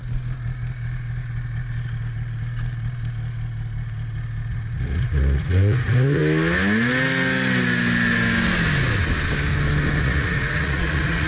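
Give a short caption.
Polaris Indy 500 snowmobile's two-stroke twin engine idling steadily.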